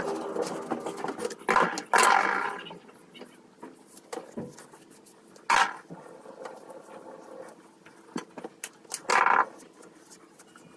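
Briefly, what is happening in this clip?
Handling noises from a hair-product container and hands working product into hair.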